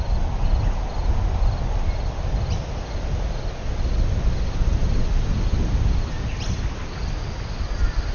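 Outdoor ambience: low wind rumble on the microphone under a steady high-pitched hum and faint, regular chirping.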